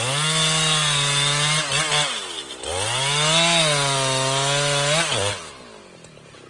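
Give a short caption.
Husqvarna 395XP chainsaw (a big single-cylinder two-stroke) running at full throttle as it cuts through a large trembesi (rain tree) log. Its pitch sags and recovers as the chain bites, and the revs drop sharply and climb back several times.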